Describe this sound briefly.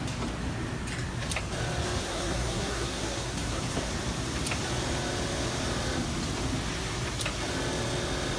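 Strobel KA-ED automatic roll-padding machine stitching a lapel.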